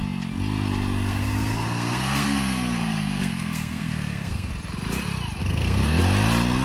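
Hero Splendor motorcycle's single-cylinder four-stroke engine revving up and dropping back several times, getting louder near the end.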